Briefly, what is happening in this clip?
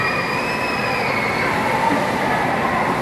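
Steady rush of water in a water-park pool.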